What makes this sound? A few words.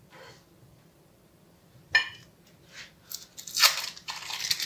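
food handling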